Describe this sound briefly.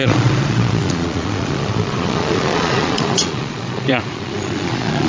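Steady roadside traffic noise with indistinct voices in the background, and occasional light clicks of a metal spoon on a glass plate.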